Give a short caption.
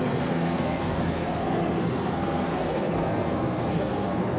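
Helicopter running on the ground with its rotor turning: a loud, steady rush of engine and rotor noise.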